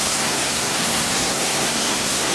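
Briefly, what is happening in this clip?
Torrential downpour: heavy rain and floodwater rushing down the street together make a steady, dense hiss.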